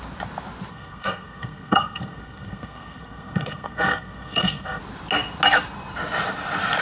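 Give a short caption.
A small metal fork clicking and scraping against a plastic bowl as a toddler picks up banana pieces. It gives about eight sharp clicks at uneven intervals.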